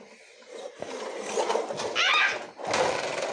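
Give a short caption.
A person's voice making wordless play noises and calls in bursts, with a few sharp knocks among them.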